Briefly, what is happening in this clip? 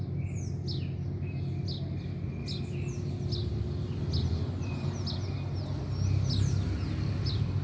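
Double-collared seedeaters (coleiros) feeding in grass, giving short high chirps again and again over a steady low rumble of distant traffic.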